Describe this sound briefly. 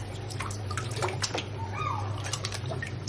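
Water splashing and dripping in a tub of water as a hand net is swept through it, with many small irregular drips and splashes over a steady low hum.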